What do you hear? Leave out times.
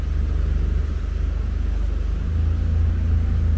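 Motorboat engine running at a steady cruising speed, a low rumble with water and wind noise.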